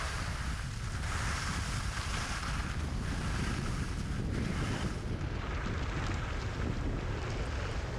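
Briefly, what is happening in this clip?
Wind buffeting a GoPro Hero 5 Session's microphone in a steady low rumble during a fast ski descent.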